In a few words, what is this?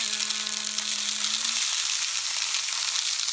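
pouring pellets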